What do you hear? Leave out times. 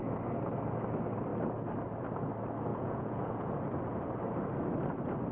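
A vehicle driving along a dirt road: steady engine and road noise with a constant low hum.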